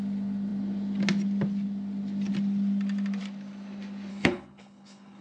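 Steady low hum of an F40C4TMP portable 12-volt fridge running, with a few light handling clicks. About four and a half seconds in its lid shuts with a single sharp thump, and the hum is quieter afterwards.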